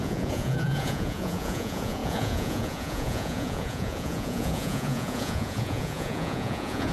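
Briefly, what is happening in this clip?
Outboard motors of a center-console boat running hard through choppy inlet water, a steady dense rumble mixed with the rush of wind and spray.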